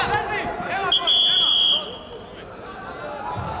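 Shouting voices as the wrestlers grapple, then a single loud, steady, high whistle blast lasting under a second. It is a referee's whistle stopping the action after the wrestlers go out of bounds.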